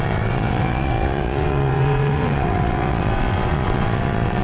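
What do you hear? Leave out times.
Apollo IE's naturally aspirated 6.3-litre V12 at full throttle, heard from inside the cockpit, pulling hard up through the gears.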